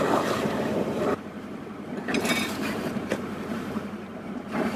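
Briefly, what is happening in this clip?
Sailing yacht under way: a rushing wash of water and wind buffeting the microphone, swelling and easing, over a steady low hum.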